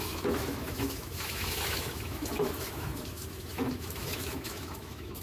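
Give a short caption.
Water running from a deck hose into a plastic bucket.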